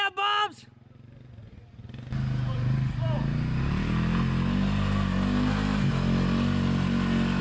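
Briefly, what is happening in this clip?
ATV engine running under load, its pitch stepping up and down with the throttle.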